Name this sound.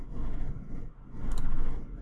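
mouse click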